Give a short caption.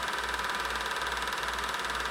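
An 8mm film projector running steadily, its motor and film mechanism giving a constant mechanical whirr with a regular low pulse.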